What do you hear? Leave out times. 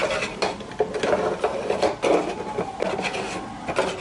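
Small plastic drawer organizer being handled: drawers sliding in and out, plastic rubbing and knocking, and a series of irregular clicks.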